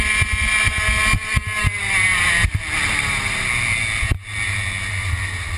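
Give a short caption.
Onboard sound of a Tony Kart racing kart's two-stroke engine accelerating.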